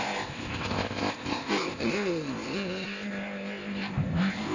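Motocross bike engines revving, pitch rising and falling with the throttle. One engine holds a steady drone while another swoops up and down, most sharply about two seconds in.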